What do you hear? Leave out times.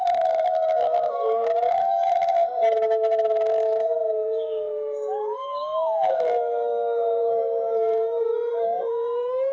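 Wolves howling together in chorus: two or more long, overlapping howls held at different pitches, each gliding slowly up and down.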